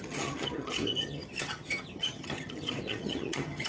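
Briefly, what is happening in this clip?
Small birds chirping in short high notes, with a series of sharp taps and clicks.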